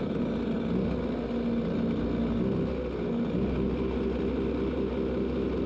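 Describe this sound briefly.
Kart engine idling with the kart stationary.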